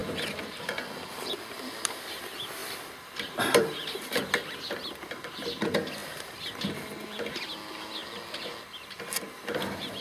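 Chickens clucking faintly on and off, with a few light clicks and knocks.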